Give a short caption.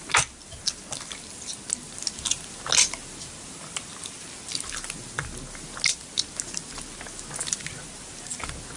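Slime being mixed and kneaded by hand in a bowl.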